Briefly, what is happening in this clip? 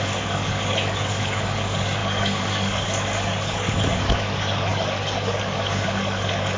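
Steady hum of an aquarium pump with a soft running-water hiss, unchanging throughout.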